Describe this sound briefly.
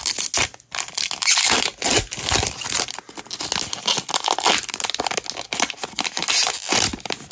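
Pokémon Trick or Trade booster pack wrappers being torn open and crinkled by hand.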